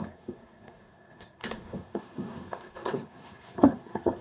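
A scatter of soft, irregular knocks and clicks, about ten in all, the loudest one near the end.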